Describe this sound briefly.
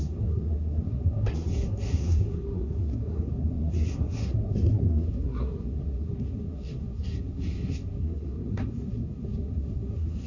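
Double-edge safety razor blade scraping through beard stubble in short strokes against the grain: a string of faint, brief scrapes at irregular spacing.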